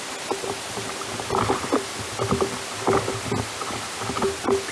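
Small waves slapping and knocking against an inflatable canoe's hull: irregular soft knocks in loose clusters, each with a brief hollow ring, the loudest one near the end.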